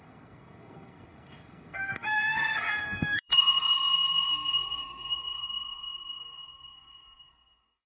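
A rooster crows about two seconds in, then a single bright bell-like chime strikes and rings out, fading away over about four seconds.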